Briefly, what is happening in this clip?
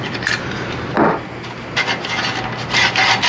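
Two short hisses of WD-40 sprayed from an aerosol can into a lawn mower engine's recoil starter.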